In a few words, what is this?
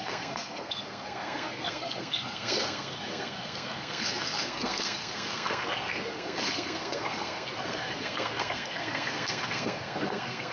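voices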